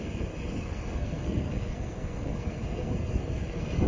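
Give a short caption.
Wind buffeting the microphone as a steady low rumble.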